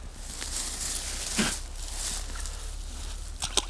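Steady wind noise on the microphone with dry reeds rustling on the bank, then near the end a short, sharp splash as a small pike is dropped back into the river.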